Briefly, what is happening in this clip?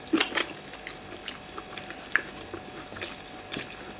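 Two people eating yam fufu and okra soup by hand and chewing, with wet mouth sounds and irregular sharp smacks and clicks.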